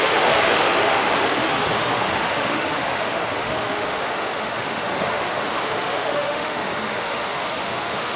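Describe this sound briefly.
Lionel O gauge model train running on its track.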